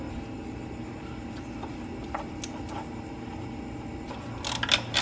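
A hand ratchet clicking as the 10 mm bolt of a VANOS solenoid is tightened on a BMW N55 engine, over a steady low hum. A few faint clicks come first, then a quicker, louder run of clicks near the end.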